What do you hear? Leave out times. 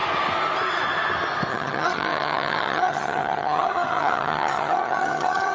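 Girls' high-pitched shouts and calls overlapping in a large indoor sports hall, with the odd thud of the ball being kicked.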